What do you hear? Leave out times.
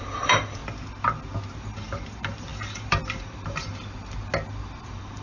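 Wooden spatula stirring whole spices and dried red chillies in hot mustard oil in a pot: scattered light clicks and taps.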